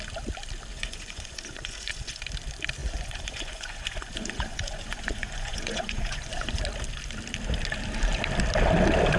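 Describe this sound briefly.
Underwater ambience heard by a camera below the surface.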